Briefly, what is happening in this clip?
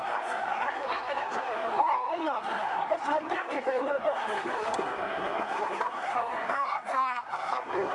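Stadium crowd of many voices talking and calling out at once, a steady babble with no single voice leading.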